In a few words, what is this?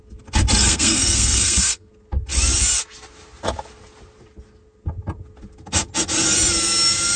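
cordless drill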